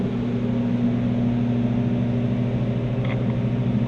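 Steady electric hum over an even hiss, the running noise of a fan or similar machine in the garage, with two faint short clicks near the end.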